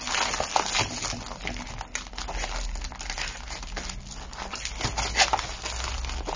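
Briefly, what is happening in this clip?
Clear plastic packaging crinkling and rustling as hands handle and unwrap it, with irregular rustles and small clicks throughout.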